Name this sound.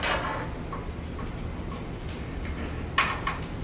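hot glue gun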